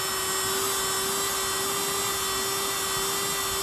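VacPro USB mini vacuum cleaner running at a steady speed: a small motor's high, even whine over rushing air. Its suction is weak, hardly any at all.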